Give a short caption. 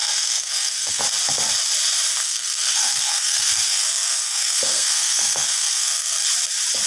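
Chopped onion, garlic and bird's eye chillies sizzling in hot oil in a non-stick pan, being sautéed until fragrant.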